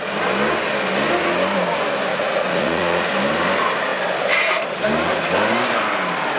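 Off-road trial car's engine revving hard in repeated throttle blips, its pitch rising and falling about once a second as the car works through the course.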